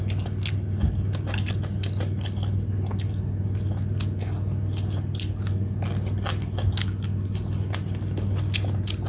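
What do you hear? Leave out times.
A person chewing and biting fried fish and vegetable salad eaten by hand, with many short mouth clicks and occasional crunches, over a steady low hum.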